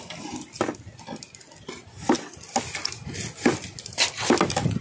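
A large curved chopping blade cutting a tomato against a wooden log: a string of sharp, irregular chops, about seven, the louder ones in the second half.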